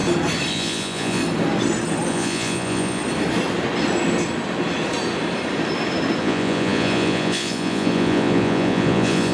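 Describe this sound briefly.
Freight train's covered hopper cars rolling past close by: a steady rumble of steel wheels on the rails, with high-pitched wheel squeal that comes and goes and occasional clicks from the wheels.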